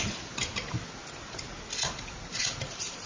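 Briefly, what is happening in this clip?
Whittling knife, a modified boning knife, cutting eastern white pine.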